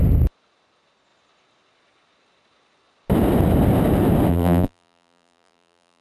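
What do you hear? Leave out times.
Wind rush and road rumble from a car driving, picked up by a camera mounted on the car's roof.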